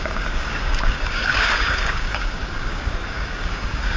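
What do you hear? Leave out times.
Sea water sloshing and lapping around a camera held at the surface as small waves pass, over a low rumble of wind and water.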